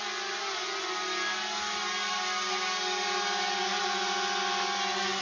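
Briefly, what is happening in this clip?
DJI Mavic Mini quadcopter's propellers buzzing steadily in flight, a high hum with several evenly spaced overtones.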